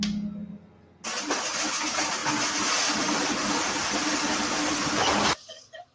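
Film soundtrack: a held keyboard note fades out, then an even rushing noise runs for about four seconds and cuts off suddenly, leaving near silence.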